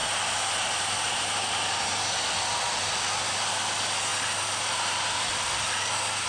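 Electric drill spinning a toothed rotary cutter bit, shaving the soft pith of a split agave stalk with a steady whirring grind.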